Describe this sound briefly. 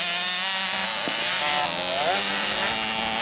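Several small dirt bikes on a snowy motocross track, their engines revving up and down in pitch as they ride through the bends.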